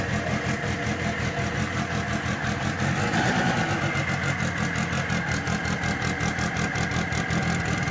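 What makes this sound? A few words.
car engine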